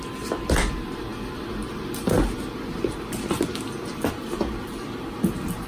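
Scattered soft thumps and light knocks, about one a second, as Balinese kittens scamper and play with a toy on the floor.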